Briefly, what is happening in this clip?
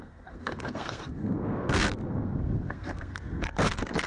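A cardboard airplane carrying a keychain camera tumbling down and crashing through twigs to the snow: a long run of rushing, rattling and scraping with many sharp knocks.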